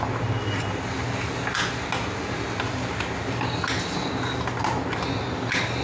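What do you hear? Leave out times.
A spoon stirring flour into butter-biscuit batter in a bowl, clicking and tapping irregularly against the bowl's side.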